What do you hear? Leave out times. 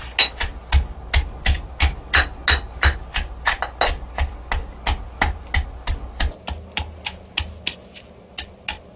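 Stone pestle pounding red chillies in a granite mortar.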